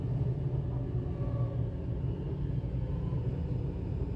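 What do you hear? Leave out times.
A steady, loud low rumble with a faint hum, like a motor or fan running continuously.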